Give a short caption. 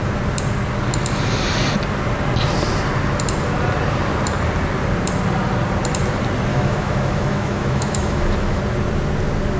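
Computer mouse clicking.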